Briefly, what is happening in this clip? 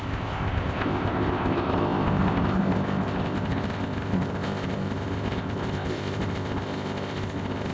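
F-16 fighter jet passing overhead.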